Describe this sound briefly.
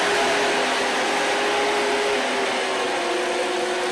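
A motor running steadily: a continuous drone that wavers slightly in pitch over a rushing noise.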